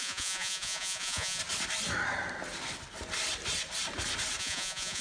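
Rapid back-and-forth rubbing on a rusty steel VW Beetle muffler, wiping or scouring off rust loosened with CLR, at about five or six scratchy strokes a second, with a brief pause a little over one and a half seconds in.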